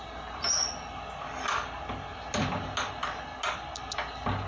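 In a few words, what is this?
knocks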